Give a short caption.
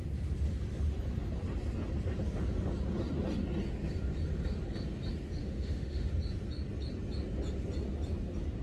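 Freight train of boxcars and covered hoppers rolling steadily past: a continuous rumble of steel wheels on the rails.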